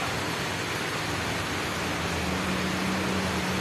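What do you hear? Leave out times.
Heavy rain falling, a loud, steady hiss.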